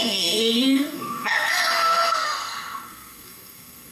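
A woman's voice singing a wordless, swooping chant, ending in a long held high note that fades away about three seconds in.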